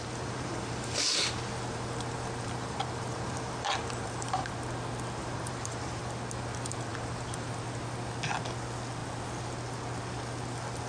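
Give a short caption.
A metal ladle scraping and knocking against a cast-iron Dutch oven as thick curry is scooped and poured over rice in a cast-iron skillet: a few separate clinks and wet scrapes.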